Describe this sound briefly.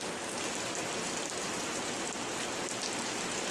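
Steady rain falling on a wooden deck: an even hiss with frequent small spattering ticks of drops.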